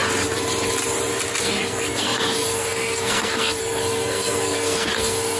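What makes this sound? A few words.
vacuum cleaner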